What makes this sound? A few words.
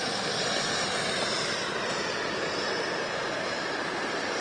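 gas burner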